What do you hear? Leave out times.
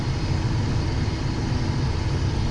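Steady low rumble of airflow and twin turbofan engines inside a Cessna Citation XL's cockpit on short final approach.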